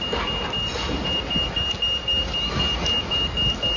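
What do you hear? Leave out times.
Demolition excavators at work on a building.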